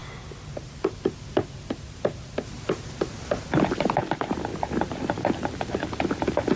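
A run of light, irregular taps and knocks, a few a second, getting busier and louder about halfway through.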